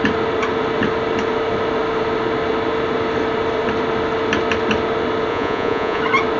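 Marker writing on a whiteboard: faint scattered taps and clicks of the tip, with a couple of short squeaks near the end, over a steady hum.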